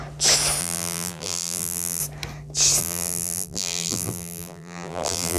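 A person's breathy hissing in about five short bursts, each under a second, over a steady low hum.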